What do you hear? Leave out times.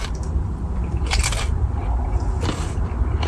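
Biting into a crispy deep-fried cream cheese rangoon and chewing it.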